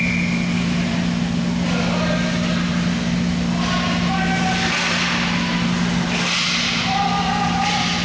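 Ice hockey rink ambience: a steady low hum under scattered distant shouts of players and spectators, with a brief high tone right at the start and short scraping hiss bursts about four and a half and six and a half seconds in.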